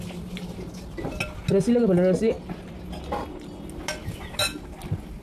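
Metal serving spoon scraping and clinking against a glass bowl and a ceramic plate while food is scooped, with a few sharp clinks, two of them late on. A short hummed vocal sound comes about two seconds in.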